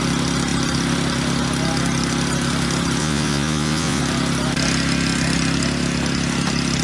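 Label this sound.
engine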